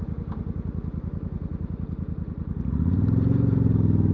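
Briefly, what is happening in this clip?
Suzuki Marauder cruiser motorcycle engine, heard from the rider's seat.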